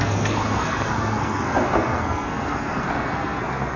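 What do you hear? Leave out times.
City street traffic: a steady wash of passing cars and buses with low engine rumble, and a few sharp clicks scattered through.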